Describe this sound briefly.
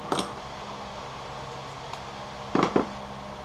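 Hand tools clinking against metal in a car's engine bay, in two short bursts of a few sharp clicks each.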